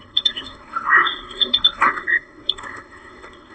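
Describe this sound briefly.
Gloster canaries in a wire cage giving short, scattered chirps and calls, mixed with light clicks and scratches from the birds moving about the cage.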